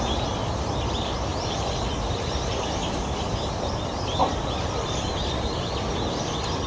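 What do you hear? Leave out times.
Outdoor ambience: a steady low background rush with many faint, high bird chirps scattered throughout.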